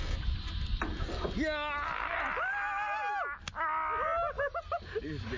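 Excited, drawn-out shouts and whoops from men celebrating a fish landed in the net, over a steady low rumble. A single sharp knock comes a little before the shouting ends.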